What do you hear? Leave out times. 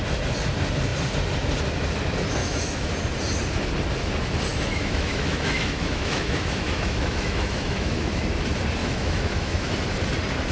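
Freight cars of a long mixed freight train (tank cars, covered hoppers and boxcars) rolling past at a decent speed: a steady loud rumble with the clickety-clack of wheels over rail joints.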